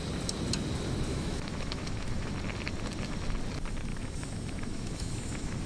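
Portable gas stove burner running under an aluminium mess tin while the stew inside boils. Small bubbling pops and crackles come thicker from about two seconds in.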